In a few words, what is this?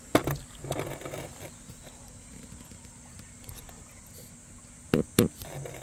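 knocks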